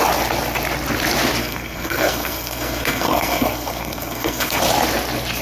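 Spatula stirring potato chunks, tomatoes and wet spinach purée in a pan: soft squishing and scraping, with several sharp clicks of the spatula against the pan.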